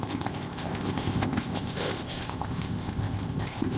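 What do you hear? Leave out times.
Labradoodle eating from a metal dog bowl: quick chewing and lapping.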